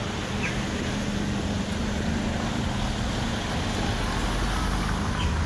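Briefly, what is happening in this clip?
City street ambience with motor traffic.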